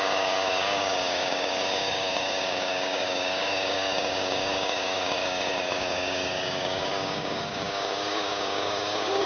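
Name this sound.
model engine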